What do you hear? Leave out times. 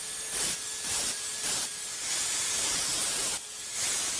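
Power grinder with a flap wheel sanding a metal chainsaw bumper spike, running in two long stretches, each starting with a quick rising whine as the motor spins up. Clicks and knocks of tools being handled come in between.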